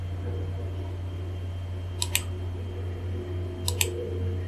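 Computer mouse clicking twice, each time a quick double click about a second and a half apart, over a steady low electrical hum.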